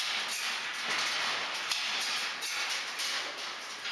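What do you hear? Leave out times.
Caged Asiatic black bears banging and rattling their metal cages: a loud, continuous clatter of knocks and clangs, the agitated din of the confined bears.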